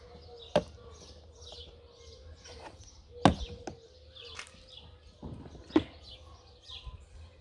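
Snap latches of a hard plastic carrying case clicking open and the lid being handled, giving several sharp plastic clicks spread over a few seconds. Small birds chirp repeatedly in the background.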